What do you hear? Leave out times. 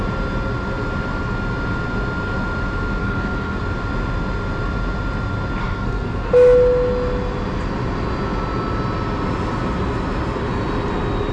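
Steady cabin noise of an Airbus A330-300 in flight, a deep, even rush of engine and airflow heard inside the cabin.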